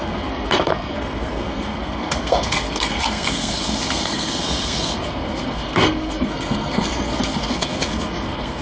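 Scattered small clicks and taps of objects being picked up and handled, with a sharper knock about half a second in and another about five and a half seconds in. A short soft hiss sounds in the middle.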